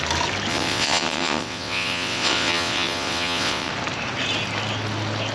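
A metal spoon scraping and knocking in a cooking pot as food is dished out, with one loud scrape about a second in and a single click a little later, over a steady low hiss and hum in the background.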